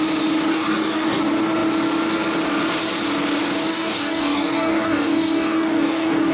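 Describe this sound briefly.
Steady jet-engine noise: a continuous rushing sound under a steady droning hum.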